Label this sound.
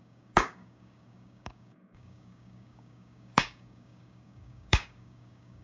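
clapping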